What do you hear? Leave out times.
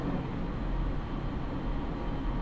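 Interior running sound of a JR East 701-series electric train (Mitsubishi IGBT-VVVF inverter, MT65 AC traction motors) cruising at about 90 km/h: steady motor and inverter hum over wheel-on-rail rumble.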